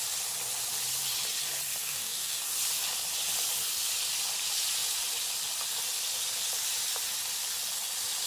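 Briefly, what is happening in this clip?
Fish steaks frying in hot oil in a steel wok.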